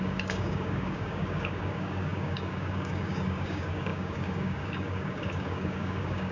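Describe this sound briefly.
Wet chewing and slurping of meatball soup, with a few light clicks scattered through, over a steady low hum.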